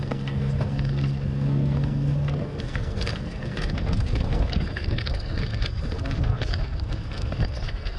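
Wind rumbling on the microphone of a moving bicycle, with a steady engine hum that cuts off about two and a half seconds in. After that come rapid irregular clicks and knocks as the bike rolls onto the wooden boardwalk planks.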